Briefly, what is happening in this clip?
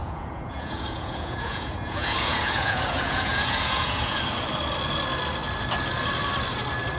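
Traxxas TRX-4 Sport RC crawler's electric motor and geartrain whining as it drives on concrete, in several spurts of throttle with the pitch rising and falling.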